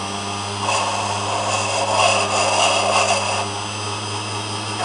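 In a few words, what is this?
lathe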